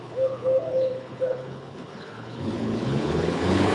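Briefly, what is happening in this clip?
A car drives past.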